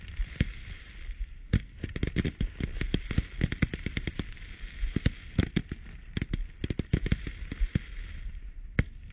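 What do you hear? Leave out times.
Aerial fireworks bursting in a rapid, continuous barrage of bangs and pops, with a crackling hiss behind them that thins out briefly a few times.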